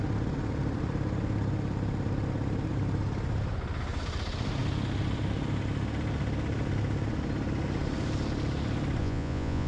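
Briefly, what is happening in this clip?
A car driving in traffic: steady engine hum and road noise, with passing swells of hiss.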